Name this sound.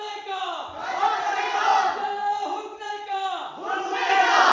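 group shouting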